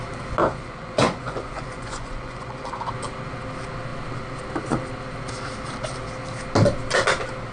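Handling of a Panini Pantheon trading-card box: soft rustling of cardboard and cards, with a few sharp taps and knocks as the lid is lifted off and the stack of cards is slid out.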